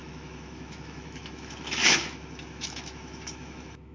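Sumitomo hydraulic excavator's diesel engine running steadily under load as the machine crawls up the loading ramps onto the truck bed, with one brief loud burst of noise about two seconds in.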